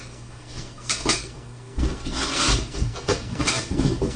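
Cardboard boxes being handled, sealed hobby boxes taken out of a case: a couple of sharp clicks, then rustling, scraping and low knocks from about two seconds in.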